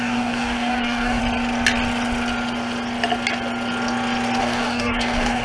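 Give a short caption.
Metal lathe running with a steady hum as it spins a brake rotor hub.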